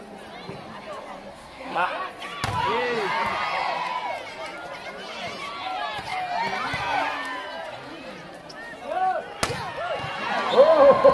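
Volleyball rally: sharp smacks of hands hitting the ball, about two seconds in and again about nine seconds in. Spectators shout and cheer throughout, swelling after the first hit and again near the end.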